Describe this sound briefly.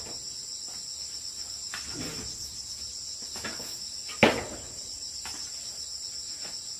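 Loose wooden planks knocking and clattering against each other and the plank floor as they are moved and set down: about a dozen irregular thuds, some with a hollow low ring.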